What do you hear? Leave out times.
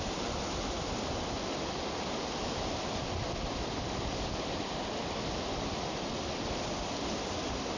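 Steady rushing of a creek riffle, with wind rumbling on the microphone.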